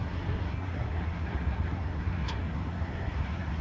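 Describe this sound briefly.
An engine running steadily: a low, even hum with a couple of faint clicks.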